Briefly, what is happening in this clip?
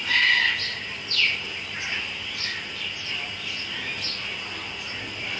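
Birds chirping and twittering in scattered short calls that come in flurries, with a steady high-pitched hum underneath.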